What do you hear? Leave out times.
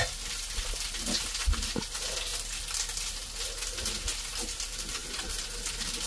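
Colored pencil scratching back and forth on paper while shading in an area: a faint, steady scratch made of many quick strokes.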